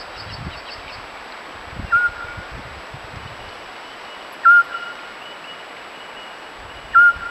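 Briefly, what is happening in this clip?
Eurasian scops owl calling.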